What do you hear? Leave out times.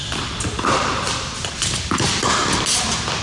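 Tennis rally on an indoor court.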